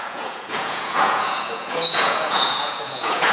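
Squash ball being struck by rackets and smacking off the court walls, several sharp hits in a rally, each echoing in the court. Shoes squeak briefly on the court floor between the hits.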